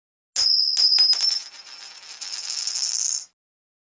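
A metal coin ringing as it drops onto a hard surface: a sharp strike about half a second in, a louder bounce at a second, then a few quick smaller bounces. After a short pause it rattles as it spins and wobbles down, and the rattle cuts off suddenly near the end.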